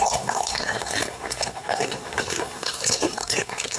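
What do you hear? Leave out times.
Close-miked wet eating sounds of jelly cups: the soft jelly squishing as it is pulled from the plastic cups, bitten and chewed, with lip smacks and small sucking clicks.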